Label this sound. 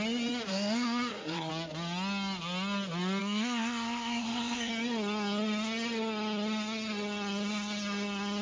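RC car engine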